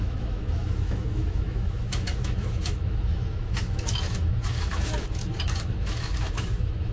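Coins clinking as they are fed into the coin slot of a shower card vending machine: a run of short metallic clicks starting about two seconds in, over a steady low rumble.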